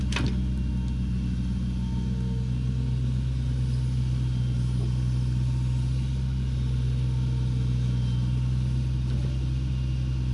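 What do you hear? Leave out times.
Steady diesel engine drone of a compact hydraulic excavator working close by as it loads waste soil into a dump truck bed.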